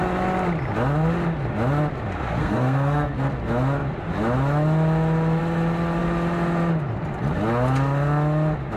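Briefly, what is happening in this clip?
Front-wheel-drive ice-racing car's engine at full effort. The revs are held high and steady for stretches.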